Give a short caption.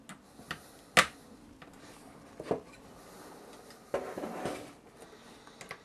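Spring-loaded heatsink screws of a Shuttle DS61 mini PC being undone and the copper-and-aluminium heatsink lifted off: scattered light clicks and short scraping rubs of metal parts.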